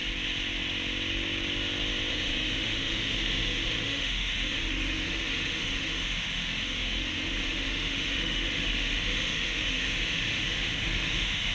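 Dual-sport motorcycle engine running under way, its revs climbing slowly and dropping sharply about four and a half seconds in and again near the end. Heavy wind rushes over the microphone throughout.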